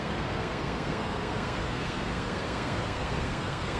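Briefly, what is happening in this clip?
Waterfall: a steady rush of falling water.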